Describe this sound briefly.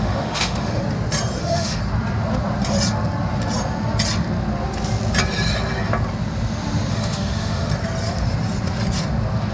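Okonomiyaki frying on a flat steel griddle, with a metal spatula clicking and scraping against the griddle now and then, over a steady low rumble.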